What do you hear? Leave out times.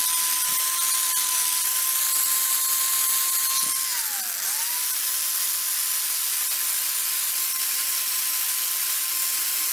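Electric angle grinder with a non-woven abrasive polishing disc, switched on and running with a steady high whine.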